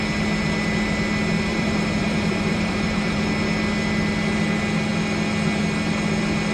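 Steady aircraft engine drone: a low hum with thin, high steady whines above it.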